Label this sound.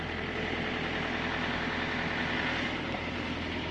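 vehicle engine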